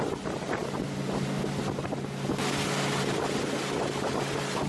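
Motorboat engine running steadily at speed while towing a tube, under wind buffeting the microphone and the rush of the wake; a louder rush of hiss comes about halfway through.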